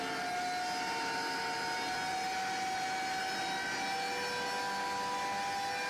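All-gear Marco No. 1060 fishing winch running at speed, its drum spinning with a loud steady whine that rises slowly in pitch as it speeds up.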